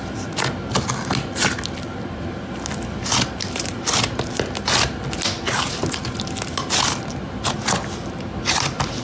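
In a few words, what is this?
slime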